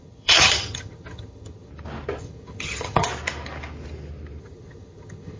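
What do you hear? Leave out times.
A glued laptop battery pack being pried up off its adhesive.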